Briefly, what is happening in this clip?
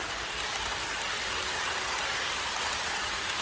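HO scale Amtrak passenger train rolling past on sectional track.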